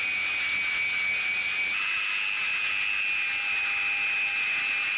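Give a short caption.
Handheld electric rotary tool running at high speed with a small abrasive bit grinding and polishing a metal lighter tube: a steady high-pitched whine with hiss, its pitch stepping slightly a few times.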